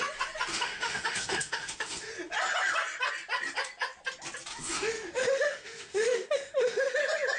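A person laughing in repeated choppy bursts, loudest in the second half, with scattered sharp knocks and rattles.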